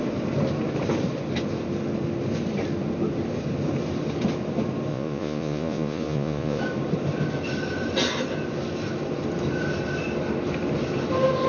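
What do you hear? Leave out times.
Konstal 105Na tram running, heard from inside the car: a steady rumble of wheels on rails.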